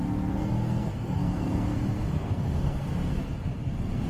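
Sport motorcycle engine running under way, its note breaking off briefly about a second in and again past the two-second mark. In the second half it is swamped by steady wind rush on the microphone.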